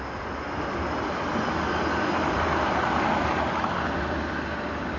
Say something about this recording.
Soundscapes > Urban
Electric tram operating on metal rails. High-pitched rail friction and metallic wheel screech, combined with steady electric motor hum. Rhythmic clacking over rail joints, bell or warning tone faintly audible. Reflections of sound from surrounding buildings, creating a resonant urban atmosphere. Recorded on a city street with embedded tram tracks. Recorded on iPhone 15 in Tampere. Recorded on iPhone 15 outdoors at a tram stop on a busy urban street. Used for study project purposes.
public, transportation, tram